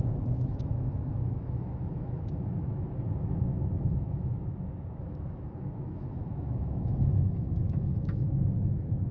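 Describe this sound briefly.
Cabin noise inside a 2019 Honda CR-V Hybrid driving on a motorway at about 60 to 90 km/h: a steady low rumble from the road and drivetrain.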